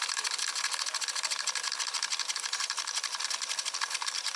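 Cast-iron bench face vise (York HV516) being run in by hand, its steel screw and guide rods giving a rapid, even metallic clatter of many small clicks a second as the jaw closes.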